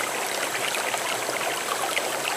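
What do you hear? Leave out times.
Shallow stream running over pebbles and stones: a steady, quiet babble of water with a fine trickling grain.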